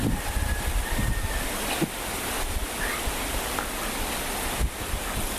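Wind buffeting an outdoor clip-on microphone: an uneven rushing noise with a heavy low rumble.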